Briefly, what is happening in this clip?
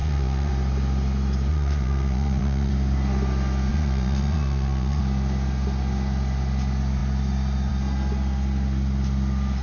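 Compact farm tractor's engine running at a steady speed as the tractor works the ground with a rear box blade, a constant low drone with no change in pitch.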